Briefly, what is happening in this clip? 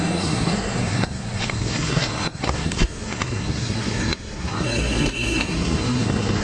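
Street noise on a waterlogged road: a steady wash of traffic and water noise with indistinct voices in the background. It breaks off abruptly and changes a few times.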